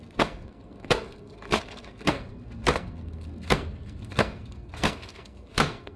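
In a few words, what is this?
wood knock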